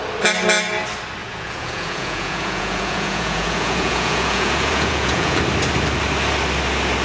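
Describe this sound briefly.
Horn of a cab-over automated side-loading garbage truck.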